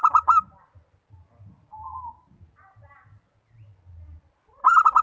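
Zebra dove (perkutut) cooing: two loud, rapid phrases of about four clipped notes each, about five seconds apart, with a single softer coo between them.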